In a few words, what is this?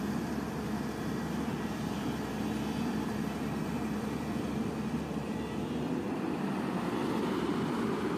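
excavator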